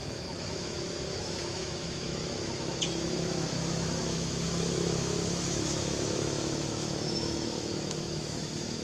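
A motor vehicle's engine running, getting louder toward the middle and fading again as it passes.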